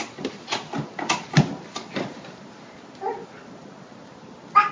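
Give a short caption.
Bare feet patting and slapping on a hardwood floor.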